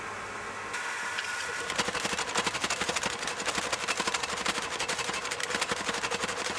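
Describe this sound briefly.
Mechanical power hammer striking hot steel in rapid, evenly spaced runs of blows, with a steady hum under them.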